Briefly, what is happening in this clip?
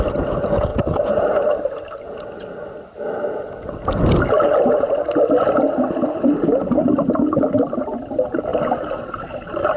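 Muffled underwater gurgling and sloshing of water, heard from beneath the surface, with scattered clicks and knocks.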